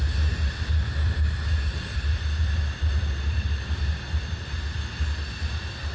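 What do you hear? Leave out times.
Tail end of a CSX freight train rolling past and away down the track, its rumble slowly fading, with wind on the microphone.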